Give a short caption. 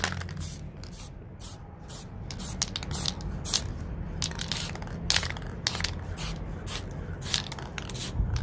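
Aerosol spray-paint can spraying in many short, quick bursts.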